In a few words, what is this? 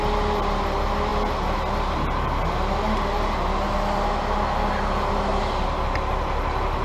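crane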